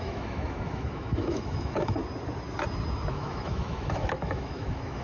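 Handling noise: about six short, sharp clicks and knocks between one and a half and four and a half seconds in, over steady background noise.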